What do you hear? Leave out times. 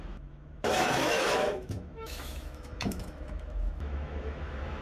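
A string of short workshop sounds: steel pipe and a pipe reducer fitting handled on a steel bench, with clicks and clinks of metal on metal. Between them come several sudden bursts of hissing machine noise, the longest.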